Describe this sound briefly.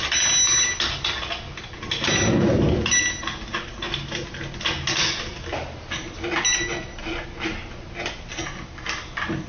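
Small clicks, knocks and scrapes of a Maadok X1 smart lock's metal and plastic parts being handled and fitted together by hand, including its lever handle.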